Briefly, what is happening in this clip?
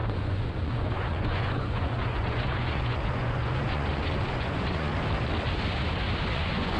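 Kawasaki motorcycle with an Akrapovič exhaust running at a steady engine speed under way, with heavy wind rush on the microphone.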